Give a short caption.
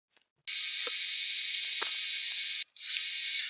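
Milling machine spindle running with a high-pitched whine while a drill bit cuts holes in an aluminium plate. The sound comes in about eight short stretches that start and stop abruptly, with silence between them.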